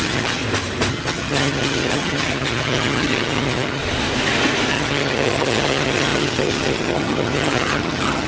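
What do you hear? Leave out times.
Double-stack intermodal freight train's container cars rolling past at close range: a steady loud rumble of steel wheels on rail, with a continuous run of clicks as the wheels pass over the track.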